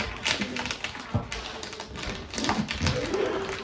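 Wrapping paper rustling and crinkling as it is folded and creased by hand, in irregular crisp rustles and taps.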